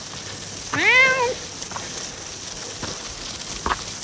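Domestic cat meowing once, about a second in: a single short meow that rises and then falls in pitch.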